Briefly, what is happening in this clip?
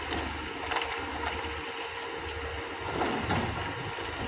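Diesel construction machinery running, a self-loading concrete mixer and a backhoe loader: a steady noisy engine rumble with frequent mechanical clanks and rattles.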